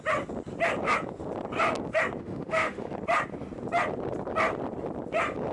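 German spitz dogs barking in play while they wrestle and chase: a string of short, high barks, about two a second.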